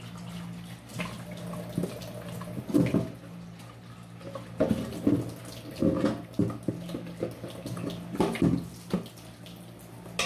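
Kitchen tap running into a stainless steel sink while a stainless steel pot is scrubbed and rinsed by hand, with repeated knocks and clatters of the pot against the sink, loudest about three seconds in and again near the end.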